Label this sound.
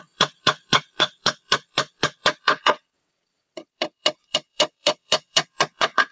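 hammer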